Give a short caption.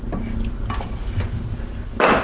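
A quiet room with a few faint handling clicks.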